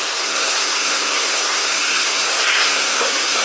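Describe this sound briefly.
Steady hiss of steam from a metal steamer pot on the boil, steaming sago-cake batter in a loaf pan. A few light knocks come late on.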